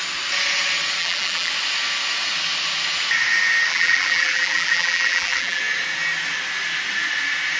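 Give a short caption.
Angle grinder running under load against the masonry of a doorway arch: a steady high whine over a hiss.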